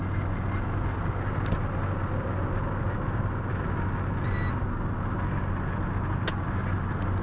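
Steady engine and road drone inside a van's cabin at motorway speed. A brief high squeak comes about four seconds in, with a few faint clicks.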